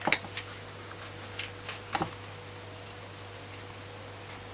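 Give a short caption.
Kitchen knife dicing green sweet pepper on a cutting board.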